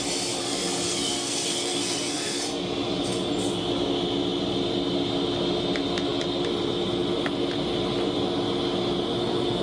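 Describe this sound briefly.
A one-horsepower radial arm saw crosscutting a wide hardwood board, fed slowly because the motor is low-powered.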